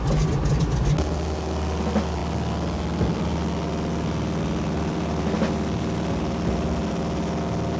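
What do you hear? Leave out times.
De Havilland Beaver's Pratt & Whitney R-985 radial engine running unevenly.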